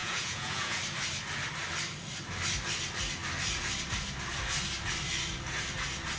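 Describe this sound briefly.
Electric nail grinder buzzing against a dog's toenail, smoothing off the sharp edges of a freshly cut nail.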